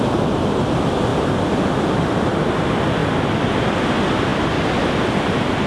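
Heavy storm surf crashing: large ocean waves breaking one after another and blending into a dense, steady wash of water noise with no single break standing out.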